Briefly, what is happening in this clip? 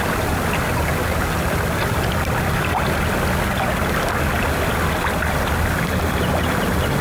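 River water lapping and gurgling against shoreline rocks, a steady wash with small splashes now and then.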